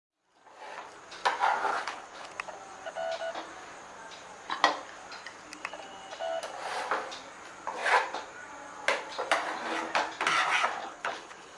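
Scattered light clinks and knocks of crockery and utensils at irregular times, starting about half a second in.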